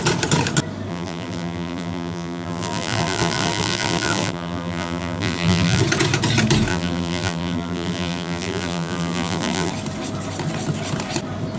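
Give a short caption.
Wire whisk beating a runny egg batter in a ceramic bowl.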